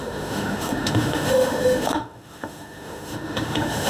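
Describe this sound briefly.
A hand mashing and kneading boiled potatoes with powdered semolina, herbs and spices in a ceramic bowl, with irregular sharp clicks and knocks against the bowl.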